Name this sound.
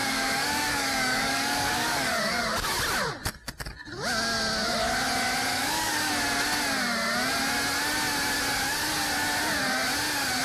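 FPV drone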